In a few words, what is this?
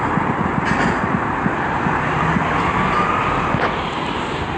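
traffic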